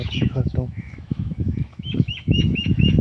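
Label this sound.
bird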